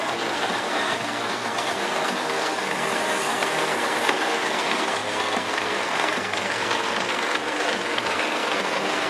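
An engine running steadily at a constant speed, its pitch and loudness unchanging.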